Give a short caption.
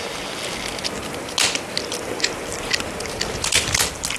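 Scattered sharp clicks.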